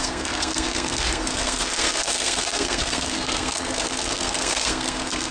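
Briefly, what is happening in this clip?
Clear plastic bag crinkling and crackling as it is handled.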